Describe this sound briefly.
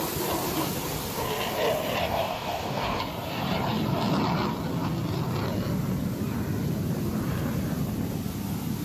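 Fighter jet flying past overhead at an air show, a loud steady jet rumble, with wind on the microphone and voices of people nearby mixed in.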